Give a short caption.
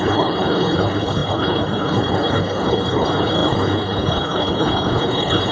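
Steady drone of a vehicle travelling at speed, heard from inside: engine and road noise with a thin, steady high whine over it, unbroken throughout.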